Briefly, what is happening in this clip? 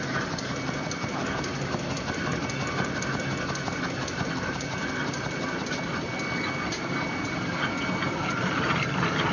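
Two-lane automatic N/Z-fold hand towel paper machine running: a steady mechanical clatter from its feed and folding rollers.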